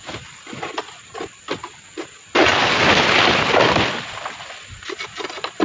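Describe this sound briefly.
Oil palm fronds being cut high in the crown with a long-pole egrek sickle.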